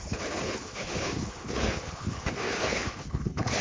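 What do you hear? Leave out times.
Chickpea seed and fertilizer granules pouring from plastic tubs into a seed drill's metal hopper, a rattling hiss in several stretches with abrupt breaks between them.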